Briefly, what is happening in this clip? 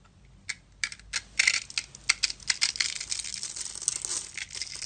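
Knife cutting and scraping into a dry, grid-scored bar of soap, with crunchy, crumbly crackling as flakes and cubes break off, in uneven strokes.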